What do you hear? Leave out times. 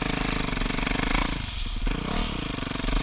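Motocross bike engine running as it is ridden on a sandy dirt track, its revs rising and falling.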